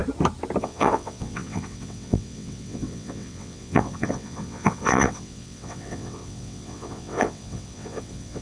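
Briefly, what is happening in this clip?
Irregular clicks, taps and scrapes of a screwdriver and fingers working a plastic electrical connector loose on top of a car's in-tank fuel pump.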